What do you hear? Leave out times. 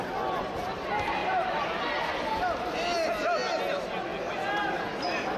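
Crowd hubbub in a big sports hall: many voices talking and shouting at once, with no single voice standing out.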